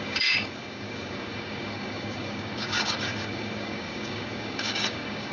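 Hands kneading stiff flour dough on a marble worktop, with one sharp ringing clink about half a second in. A knife then cuts through the dough and scrapes on the marble twice, about two seconds apart.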